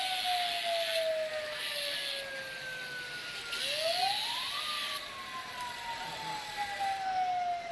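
A siren wailing: its pitch climbs quickly and then sinks slowly for several seconds, twice, over steady street noise.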